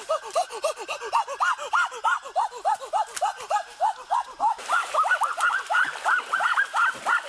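A dense chorus of animal calls: many short, clear calls that rise and fall in pitch, several each second and overlapping. About four and a half seconds in, more higher calls join and the chorus grows fuller.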